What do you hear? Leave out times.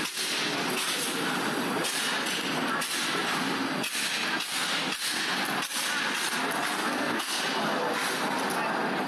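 A martial-arts staff swung and struck in a staff form, giving about a dozen sharp knocks and cracks at irregular intervals, over the steady din of a large sports hall.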